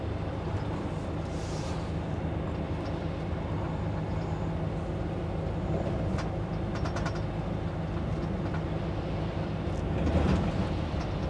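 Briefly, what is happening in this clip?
A lorry's engine running steadily on the move, heard from inside the cab as a low hum with road noise, with a few brief knocks and clicks.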